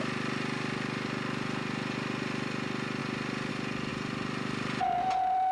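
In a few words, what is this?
engine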